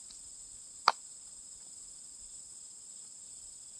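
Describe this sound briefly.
Steady high-pitched insect chirring, with scattered light clicks and clinks of small camp cookware and containers being handled.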